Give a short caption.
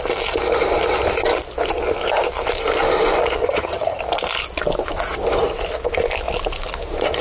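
Close-miked eating of Indomie goreng stir-fried instant noodles: wet chewing and slurping, a constant stream of small smacks and clicks.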